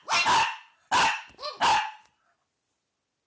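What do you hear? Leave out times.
Boston terrier barking: a quick run of about six barks.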